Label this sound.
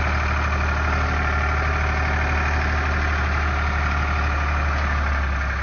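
tractor engine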